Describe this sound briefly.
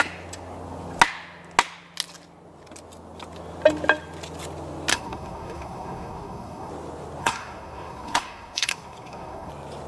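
Hatchet splitting kindling on a wooden chopping block: about twenty sharp chops at irregular intervals, a few in quick pairs, with pauses between.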